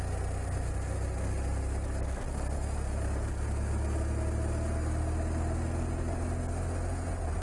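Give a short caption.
BMW R 1200 RT's boxer-twin engine running while riding, under a heavy low rumble.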